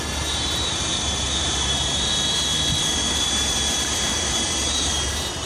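Green Machines F45 electric RC model helicopter in flight: its motor and rotors make a steady high whine over a low hum, the whine wavering slightly in pitch near the end.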